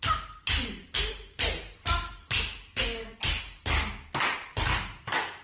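Tap shoes striking a tiled floor in an even beat of about two strikes a second, each a sharp click with a short ring. These are two dancers working through basic tap drills together.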